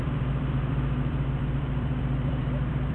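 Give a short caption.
Steady low hum with an even hiss and no distinct events, from the police car's running engine and cabin as picked up by its dash camera.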